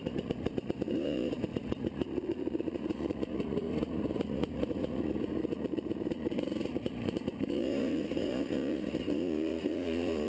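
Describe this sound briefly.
Off-road motorcycle engine under constant throttle changes, its pitch rising and falling again and again as the bike is ridden along a dirt trail.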